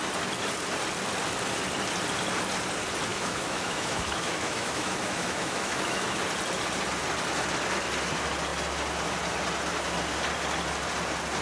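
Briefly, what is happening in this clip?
Heavy rain pouring down steadily in a thunderstorm, a constant even hiss.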